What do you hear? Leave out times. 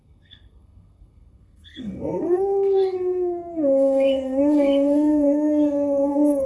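Siberian husky howling.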